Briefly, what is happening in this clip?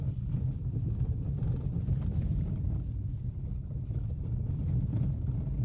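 A vehicle driving at night over a rough dirt track: a steady low engine and road rumble with scattered small knocks and rattles from the bumps.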